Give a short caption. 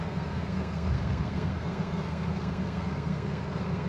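Tata Hitachi Zaxis hydraulic excavator's diesel engine running steadily under load while it digs rock and soil, with a few brief knocks of rock against the bucket.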